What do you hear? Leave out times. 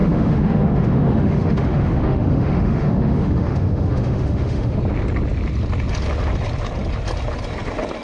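Wind buffeting the microphone of a camera carried on a moving mountain bike: a loud, steady low rumble.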